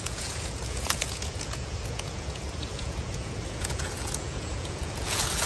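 Dry leaf litter crackling and rustling, with a low rumble underneath and a louder crunch of leaves about five and a half seconds in.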